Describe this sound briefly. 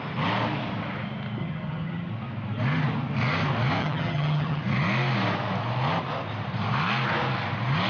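Bigfoot monster truck's engine running hard, its revs swinging up and down again and again as the truck jumps and drives over the dirt course.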